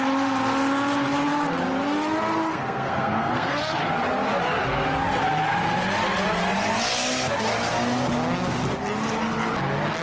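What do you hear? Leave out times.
Drift car engines revving up and falling off again and again as the cars slide, over a continuous tyre squeal from the skidding tyres.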